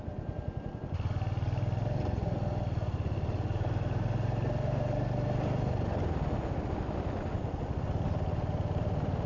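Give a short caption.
Royal Enfield Hunter 350's single-cylinder engine running steadily under way on the road.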